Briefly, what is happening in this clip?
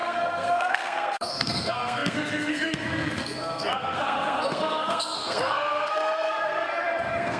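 A basketball bouncing on a gym floor amid indistinct players' voices and calls, echoing in a large gymnasium.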